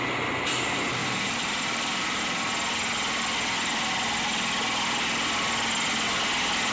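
Truck-mounted water-well drilling rig running steadily as it bores into the ground: a constant engine-and-drill din that turns hissier about half a second in.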